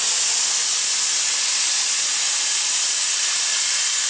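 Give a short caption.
Steam locomotive venting steam close by.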